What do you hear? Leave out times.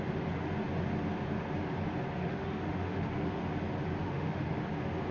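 ThyssenKrupp traction elevator car travelling toward the ground floor: a steady hum and rumble of the ride inside the cab, with several steady low tones.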